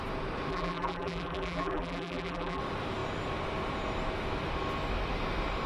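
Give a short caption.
Jet airliner engines running with a steady rush of noise and a faint high whine, growing slowly louder.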